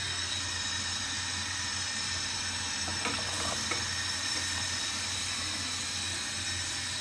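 Steady hiss of a pot of water heating toward the boil on a gas hob burner, with two light clicks about three and three and a half seconds in.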